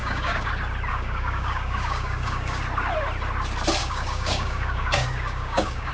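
A large flock of white broiler meat chickens clucking and peeping continuously, over a steady low engine hum, with a few sharp knocks about four to six seconds in.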